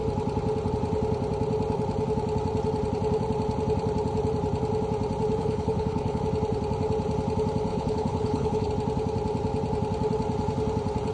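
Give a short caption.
An engine idling steadily at an even, unchanging pitch.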